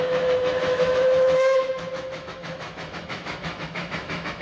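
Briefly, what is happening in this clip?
Narrow-gauge NA-class steam tank locomotive approaching under steam, its exhaust chuffing in a steady rapid beat that grows louder as it nears.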